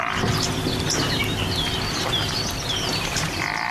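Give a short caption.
Bull mooing.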